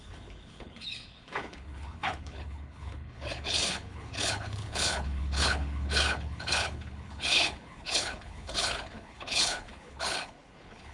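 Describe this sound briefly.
Pole lathe turning a green silver birch blank.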